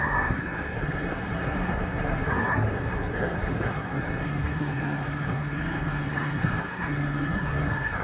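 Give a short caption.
A Skeeter center-console boat running at speed, its engine drone under heavy wind noise on the microphone.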